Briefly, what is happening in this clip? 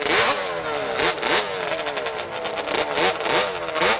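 Drag-racing ATV and trike engines revving repeatedly, the pitch sweeping up and down in quick throttle blips from more than one engine at once.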